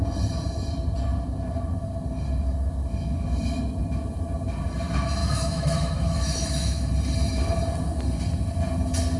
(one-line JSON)
{"title": "Valley of the Giants Treetop Walk", "description": "well you may ask, is this really a bridge?\nyes between earth and sky!", "latitude": "-34.98", "longitude": "116.89", "altitude": "183", "timezone": "GMT+1"}